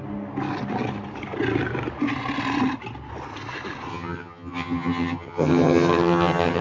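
A big cat growling and roaring in bursts from about half a second in, turning louder and continuous from about five and a half seconds in.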